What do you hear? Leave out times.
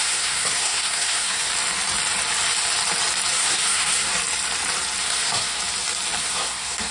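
Oysters and cabbage sizzling in butter in a frying pan, stirred with a spatula, with a few light knocks.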